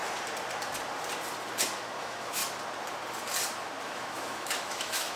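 Tissue paper and a gift bag rustling in a handful of short crinkles as a present is unpacked by hand, the loudest about one and a half seconds in, over a steady background hiss.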